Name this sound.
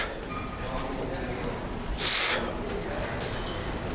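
breathing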